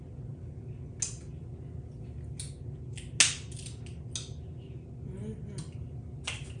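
Eating a seafood boil: a series of short, sharp crunches and cracks of food being broken and bitten, the loudest about halfway through.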